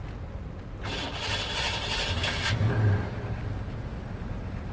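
Classic car engines running at idle in a low, steady rumble. A loud rushing hiss cuts in for about a second and a half near the middle.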